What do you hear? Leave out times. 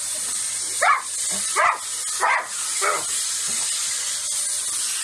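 A black flat-coated retriever barks at the nozzle of a running stick vacuum cleaner, giving about ten short, high barks and yips at irregular intervals. Under the barks runs the vacuum's steady high hiss.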